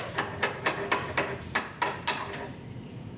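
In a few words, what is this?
hammer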